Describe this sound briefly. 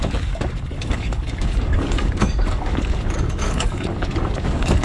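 Wind buffeting the microphone on a small sailboat, with scattered clicks and knocks of lines and rigging being handled.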